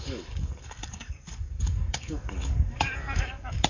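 A farm animal's short, high, wavering call about three seconds in, over a low rumble and a few faint clicks.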